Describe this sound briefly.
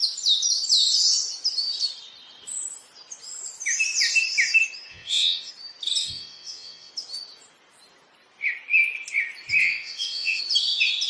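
Small birds chirping and twittering in repeated bursts of quick, high calls, with short gaps between the bursts.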